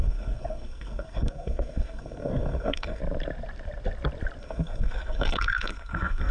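Muffled water noise recorded through an action camera's waterproof housing underwater: a low rumble with scattered knocks and taps. About five and a half seconds in there is a loud splash as the camera breaks the surface.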